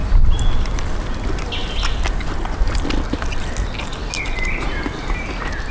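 Close, wet eating sounds: chewing and lip-smacking, with small clicks and smacks as meat is torn from rabbit pieces by hand.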